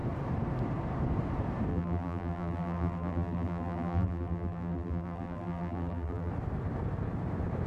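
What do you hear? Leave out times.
Steady drone of a car ferry's engines heard from the open deck, mixed with the rush of wind.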